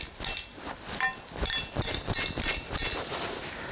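Steel gusset plate being tapped into the slotted end of a steel pipe brace with the back of a hatchet, used in place of a hammer. It makes a run of sharp metal-on-metal knocks, about three a second, some ringing briefly.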